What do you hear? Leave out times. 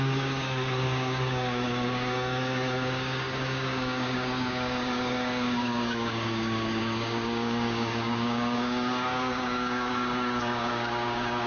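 Simson Star moped's 50 cc single-cylinder two-stroke engine held steadily at high revs during a burnout.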